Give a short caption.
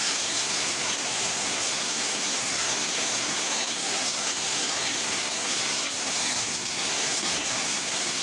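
Very heavy rain falling on a corrugated metal roof: a dense, steady hiss with no letup.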